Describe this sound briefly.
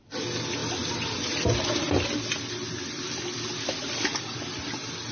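A glass pan lid wiped with a microfibre cloth in quick strokes.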